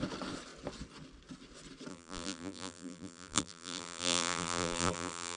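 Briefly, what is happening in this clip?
Backpack and jacket fabric rustling while a backpack is lifted onto a wall hook and its straps handled, with scattered light clicks and knocks.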